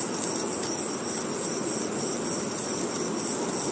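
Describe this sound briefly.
Crickets chirping in a steady, high, finely pulsing trill, with a faint even hiss beneath and an occasional faint click.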